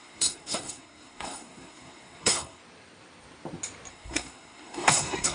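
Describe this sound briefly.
Steel wrenches and spanners clinking against each other as they are packed into a canvas backpack: a series of sharp metallic clinks.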